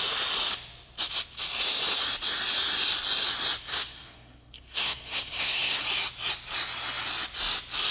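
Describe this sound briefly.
Aerosol brake cleaner hissing onto a motorcycle's front brake caliper to clean the caliper pistons.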